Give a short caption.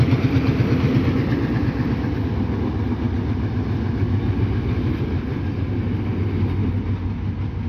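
Sri Lanka Railways M6 class diesel locomotive running with a steady low engine drone as it moves slowly along the track.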